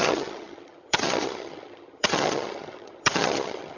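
Four gunshots, evenly spaced about a second apart, each followed by a long echoing decay.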